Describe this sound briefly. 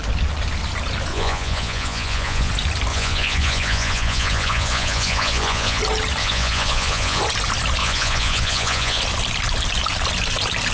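Small garden-pond waterfall.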